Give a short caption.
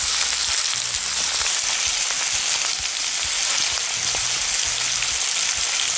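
Crayfish frying in oil in a cast-iron skillet over a wood fire: a steady sizzle with many small pops and crackles.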